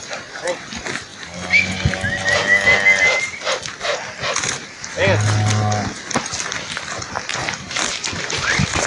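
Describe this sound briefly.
Black Angus heifers mooing.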